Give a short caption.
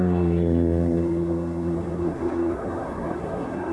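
A motor vehicle passing close by on the road.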